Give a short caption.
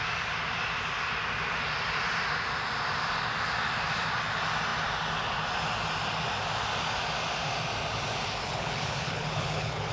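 Gulfstream G650ER's twin Rolls-Royce BR725 turbofan engines running at low taxi thrust as the jet rolls past.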